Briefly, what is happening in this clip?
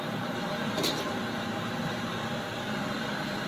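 Gas brazing torch hissing steadily while its flame heats a copper refrigerant pipe on a window air conditioner.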